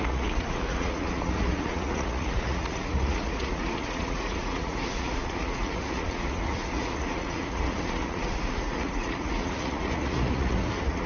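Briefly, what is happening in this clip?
Wind buffeting a clip-on microphone and tyre noise from a bicycle riding on the road.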